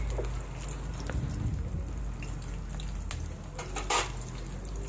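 Sliced onions frying in hot oil in a wok: a steady sizzle scattered with small pops and crackles, and one louder pop about four seconds in.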